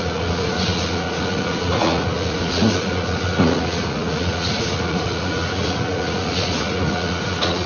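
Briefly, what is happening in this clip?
Barrel-plating line machinery running steadily, with an overhead hoist lifting a plating barrel: a constant hum with several steady high tones and scattered metallic clanks and squeaks.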